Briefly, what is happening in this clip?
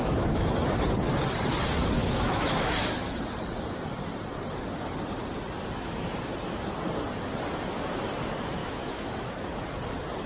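Sea surf breaking and foaming against rocks, with wind buffeting the microphone.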